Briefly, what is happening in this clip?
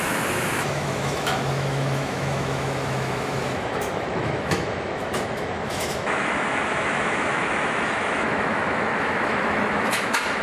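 Steady, loud rushing air noise of an automotive paint shop.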